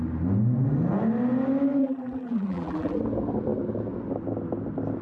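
Straight-piped 2010 Acura TL's V6 exhaust as the car accelerates past. The engine note climbs in pitch, peaks about two seconds in, then drops and fades as the car pulls away.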